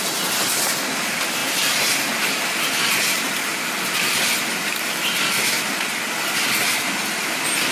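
Snack packing machine running steadily, a mechanical clatter with a regular pulse about once a second as it cycles through packs.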